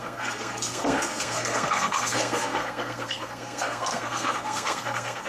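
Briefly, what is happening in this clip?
A dog panting with quick, repeated breaths.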